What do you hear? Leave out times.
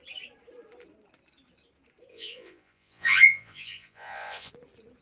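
Sun conures calling: about nine short, sharp, high-pitched screeches at uneven intervals, with softer, lower chatter between them.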